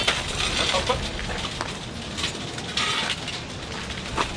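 Steel rebar grill rods clinking and knocking against each other and the cinder-block pit as a whole pig clamped between them is flipped and set back down on the blocks. Irregular sharp metallic knocks come in small clusters.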